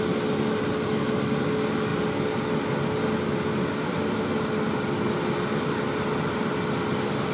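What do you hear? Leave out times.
John Deere 8R tractors and the KMC peanut pickers they pull, running together in a steady drone of diesel engine and picker machinery as they harvest past.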